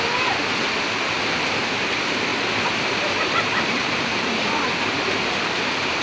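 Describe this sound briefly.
Steady rush of heavy rain and water running across a paved street, with faint voices in the background.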